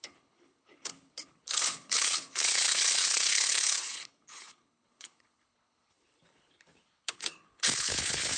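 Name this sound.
power driver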